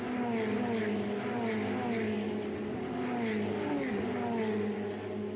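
Race car engines on the circuit, loud and continuous, their pitch falling again and again about every half second over a steady lower hum.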